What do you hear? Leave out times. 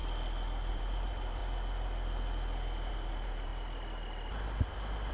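A semi truck's diesel engine running, heard from inside the cab.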